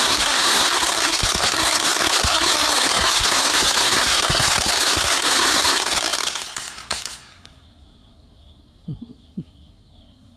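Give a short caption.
Cat Calls firework fountain burning.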